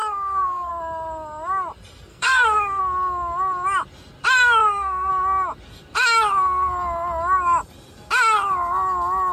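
Pomeranian howling: five long howls in a row, each starting high, sliding down and curling up briefly at the end, with short breaths between.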